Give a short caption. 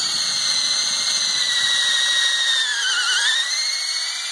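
Ryobi cordless drill whining as it bores into a tree trunk.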